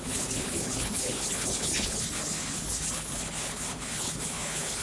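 A chalkboard duster wiping chalk off a board in quick, repeated back-and-forth strokes, a steady scratchy rubbing.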